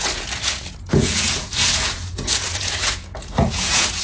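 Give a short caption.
Baking paper and metallised crisp-packet plastic rustling and crinkling as a clothes iron is pushed over them to heat-fuse the packets into one sheet.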